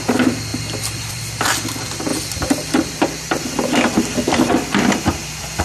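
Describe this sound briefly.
Scattered knocks, clicks and thunks of hands working on the plastic air cleaner housing and engine-bay parts of a Suzuki Alto, over a steady low hum.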